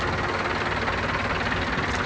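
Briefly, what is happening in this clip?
Mitsubishi Rosa minibus's 4D31 four-cylinder turbo diesel engine idling steadily.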